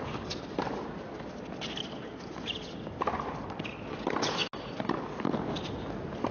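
Tennis rally on a hard court: the pop of a serve, then a series of sharp racket strikes and ball bounces, roughly a second apart, with a few short high squeaks between them. The crowd is hushed.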